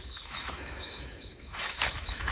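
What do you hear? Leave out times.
Birds chirping in rapid series of short, high notes, with a few crunching footsteps on dry leaf litter.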